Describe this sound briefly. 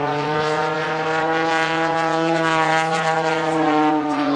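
Piston engine and propeller of an aerobatic stunt plane droning steadily through a maneuver.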